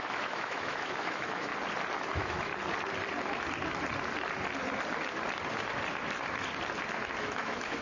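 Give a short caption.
Audience applauding steadily: the dense closing applause of a stage performance.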